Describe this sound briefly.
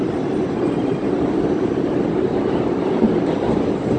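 Inside a moving New York City subway car: steady rumble of the train's wheels on the rails and its running gear.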